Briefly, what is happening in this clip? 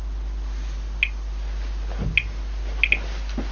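Thermo Scientific RadEye G-10 gamma survey meter giving short high chirps at irregular intervals, some in quick pairs, each chirp an audible count of detected radiation.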